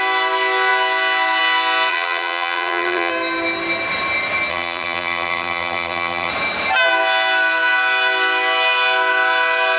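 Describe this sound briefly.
The lead SD40T-2 locomotive's air horn, a chord of several tones, sounds the grade-crossing signal: two long blasts, a short one.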